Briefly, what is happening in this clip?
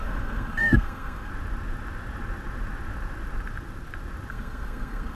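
A paragliding variometer sounding, its pitch following the rate of climb or sink: a few short beeps.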